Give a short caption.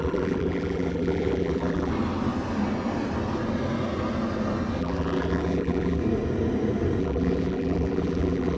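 Shinfuji Power Torch gas torch burning steadily with a loud, even rush as its flame heats a copper water-pipe joint for brazing.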